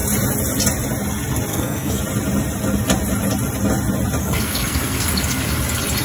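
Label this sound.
leaking water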